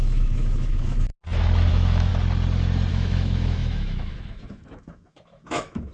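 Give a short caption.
Peugeot 405 car's engine and road noise heard inside the cabin while driving on a rough dirt road, a steady low rumble with scattered knocks and rattles from bumps.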